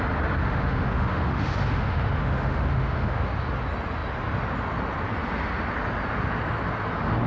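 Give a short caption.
Diesel freight locomotives rolling slowly at low throttle: a steady low engine rumble with a haze of wheel and rail noise.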